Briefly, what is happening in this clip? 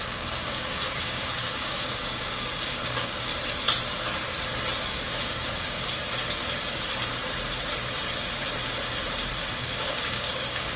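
Steady, even hiss with a few faint light clicks, like a metal spoon touching a ceramic soup bowl.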